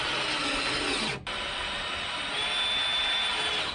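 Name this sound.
power drill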